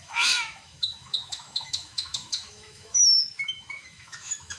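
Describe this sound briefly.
An Asian glossy starling (cucak keling) singing without pause.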